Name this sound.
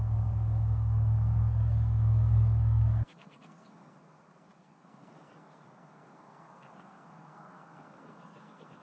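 spray bottle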